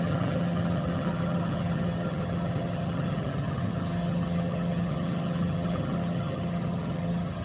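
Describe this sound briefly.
Kubota DC-70 combine harvester running steadily while harvesting rice, its diesel engine and threshing machinery giving a continuous low hum with small swells in level.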